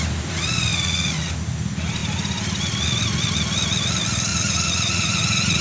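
Electric motor and gearbox of a scale RC crawler truck whining as it climbs a steep dirt slope. The pitch rises about half a second in, then wavers up and down with the throttle.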